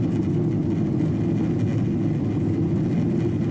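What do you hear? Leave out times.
Steady, low jet airliner cabin noise, the engines and rushing air heard from inside the cabin during the climb after takeoff.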